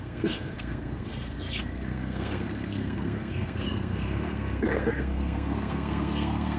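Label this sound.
motor and splashing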